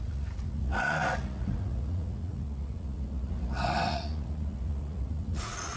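A man gasping and breathing heavily, three audible breaths a second or two apart, over a low steady hum.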